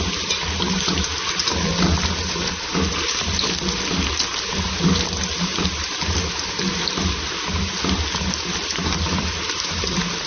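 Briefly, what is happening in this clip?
Potato fries deep-frying in hot oil in a pot.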